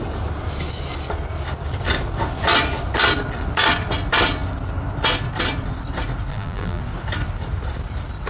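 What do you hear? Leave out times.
A wooden stick scraping melted rain-pants residue, softened with oven cleaner, off a chrome Harley-Davidson exhaust pipe.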